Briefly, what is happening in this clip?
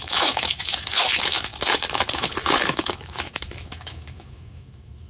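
A hockey trading-card pack's wrapper being torn open and crinkled by hand.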